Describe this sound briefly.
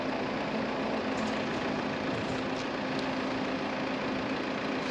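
A vehicle's engine running steadily, with a constant hum under even running noise.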